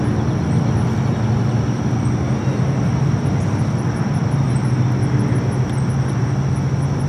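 Outdoor ambience: a steady low hum, with a faint rapid high-pitched ticking running over it.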